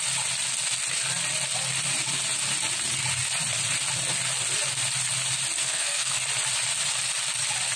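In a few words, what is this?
frying food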